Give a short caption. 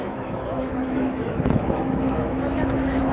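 A NASCAR Cup car's V8 engine at full throttle on a single-car qualifying lap, heard across the track.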